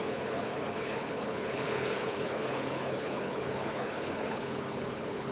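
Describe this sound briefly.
C-130 Hercules turboprop engines running on the ramp.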